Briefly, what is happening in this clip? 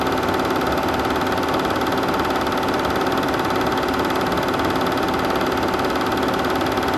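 Super 8 film projector running: a steady motor hum and film-transport whirr with several constant tones.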